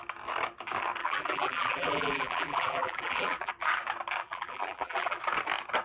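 Long latex modelling balloon being twisted and worked by hand: a dense run of rubbery squeaks, creaks and crackles, with a few short sliding squeals.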